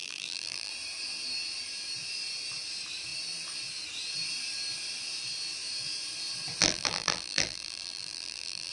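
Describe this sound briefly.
Small Fakon toy RC helicopter with stacked twin rotors, its electric motors whining high.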